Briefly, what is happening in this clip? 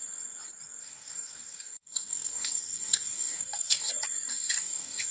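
Steady high-pitched insect chorus, cut off abruptly and restarting several times.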